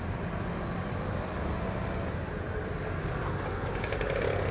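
Motorcycle and car traffic driving through an underpass: engines running with steady low noise, with a few faint clicks near the end.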